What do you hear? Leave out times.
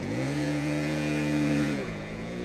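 Simson moped's small two-stroke engine revving.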